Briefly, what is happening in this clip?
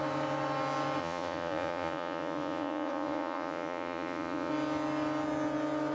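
Several ships' horns sounding together in long, held blasts at different pitches, forming a loud, steady chord.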